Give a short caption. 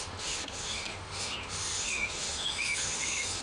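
Small birds chirping in the background, with light metal clicks and rubbing as the knife sharpener's guide rod and clamp are handled.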